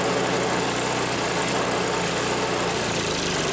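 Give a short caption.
Tecumseh HSSK40 4 hp Snow King four-stroke engine running on the bench, with no load.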